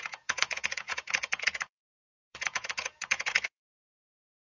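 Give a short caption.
Keyboard typing.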